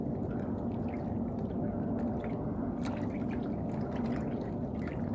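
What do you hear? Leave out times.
Dock water sloshing and dripping close to the microphone, with irregular small splashes and clicks over a steady low hum.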